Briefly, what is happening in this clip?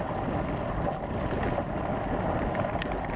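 Steady wind buffeting the microphone of a camera riding fast down a rough dirt track, with a continuous rumble from the ride over the ground.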